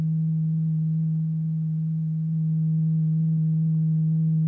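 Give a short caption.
A steady low pure tone with faint overtones.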